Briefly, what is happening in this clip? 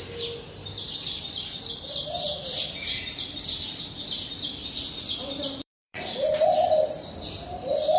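Small birds chirping in rapid high trills.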